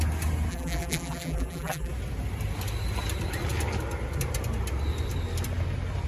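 Toy poodles whining and whimpering excitedly, over a steady low rumble, with light clicks now and then.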